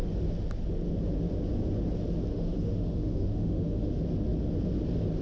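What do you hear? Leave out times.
Steady low rumble of a car driving at highway speed, heard inside the cabin: tyres on a wet road and the engine's drone, with a faint wash of rain.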